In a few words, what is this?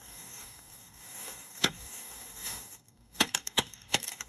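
hammer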